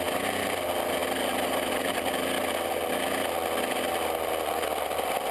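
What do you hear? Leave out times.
125 cc two-stroke motocross bike engine running close up, its revs rising and falling again and again.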